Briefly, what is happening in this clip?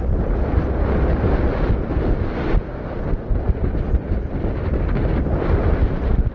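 Wind buffeting the microphone over the running of an open-sided safari vehicle driving on a dirt track. The noise is loud and uneven, rising and dipping in gusts.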